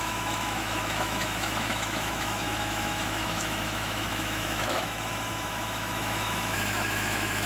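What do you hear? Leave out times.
JCB 3DX backhoe loader's diesel engine running steadily while it digs and dumps stones, with a couple of brief knocks along the way.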